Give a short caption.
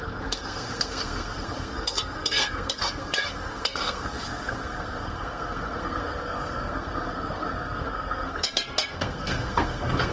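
A metal ladle clinks against the wok and the aluminium foil tray as food is served.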